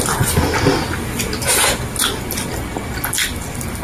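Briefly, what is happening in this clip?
Close-up wet eating sounds: lip smacks, chewing and finger-sucking as fried fish is eaten by hand, with scattered sharp mouth clicks at an uneven pace.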